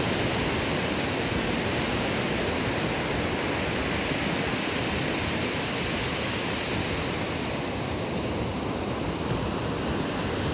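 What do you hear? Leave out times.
Ocean surf breaking and washing up a sandy beach: a steady rush of waves that swells a little now and then.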